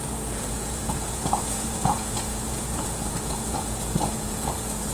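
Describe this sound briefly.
Silex glass stovetop coffee percolator perking.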